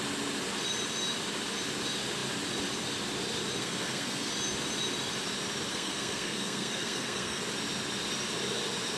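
Chopped onions sizzling in oil in an aluminium kadai while a slotted metal spatula stirs them. A steady low rumble runs underneath.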